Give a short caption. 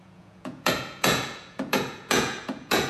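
Hammer blows on the damaged steel sill of a Peugeot 208 being straightened on a jig. About two dozen sharp, ringing metal strikes come in quick runs, with pauses between the runs.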